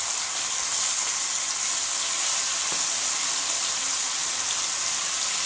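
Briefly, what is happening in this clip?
Marinated chicken pieces deep-frying in hot oil, a dense steady sizzle that starts abruptly as the pieces go into the oil and eases slowly over the following half minute.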